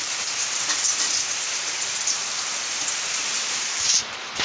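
Heavy typhoon rain falling steadily, an even hiss, with a brief knock just before the end.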